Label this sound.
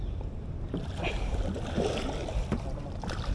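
water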